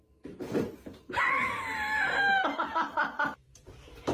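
A person screaming: one high-pitched cry about a second and a half long, falling slightly in pitch, followed by a quick run of short cries.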